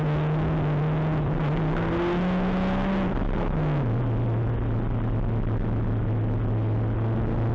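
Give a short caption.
Toyota Celica ST185's turbocharged 2.0-litre four-cylinder engine under way, heard loud from inside the stripped, roll-caged cabin.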